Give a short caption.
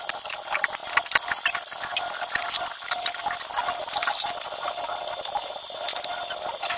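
Dishes washed by hand at a stainless steel sink: a soapy sponge scrubbing pots and pans, with water and many light clinks and knocks of cookware.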